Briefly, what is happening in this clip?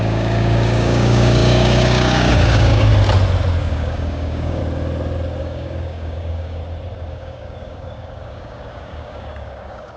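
1969 BMW R60/2's air-cooled flat-twin engine on a ride-by.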